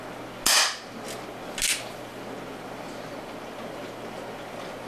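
A shot from a Colt Single Action Army Peacemaker 4.5mm CO2 BB revolver: one sharp crack with a brief ringing tail less than a second in, then a quieter sharp snap about a second later.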